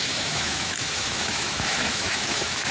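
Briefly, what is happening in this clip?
Dry leaves and brush rustling, with a few sharp clicks, as a wire-mesh snake trap is pulled out of the undergrowth, over a steady high hiss.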